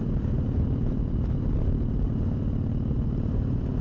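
Motorcycle engine running steadily at highway cruising speed, under heavy wind rush on the microphone.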